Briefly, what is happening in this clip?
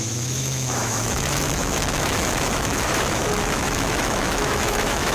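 Yuneec Typhoon Q500+ quadcopter's motors and propellers, heard from the drone's own camera: a steady low hum with a high whine over it, under a rushing noise of air.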